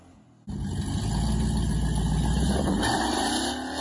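A 1999 Dodge Dakota's 5.2-litre V8 through a Borla bedside exhaust, faint as the truck drives off, then suddenly loud as it passes close by with a deep exhaust rumble. Near the end the engine note rises as it revs up.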